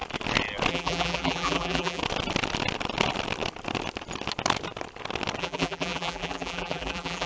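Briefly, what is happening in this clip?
Bicycle rolling fast over a bumpy dirt and grass track: steady tyre noise with constant rattling and knocking from the bike over the ruts.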